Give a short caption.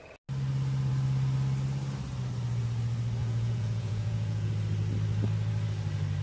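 Engine of a tracked rice-carrier crawler running steadily as it drives, laden with rice sacks, with a pitched hum.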